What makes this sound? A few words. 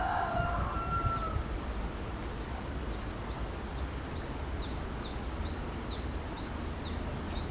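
sunbird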